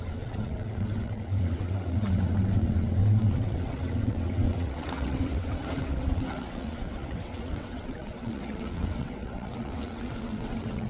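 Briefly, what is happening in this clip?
Jet ski engine running steadily, its pitch rising and dipping slightly as the rider works the throttle.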